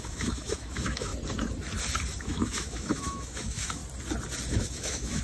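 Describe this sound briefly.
Foal chewing lucerne hay, a faint, irregular crunching.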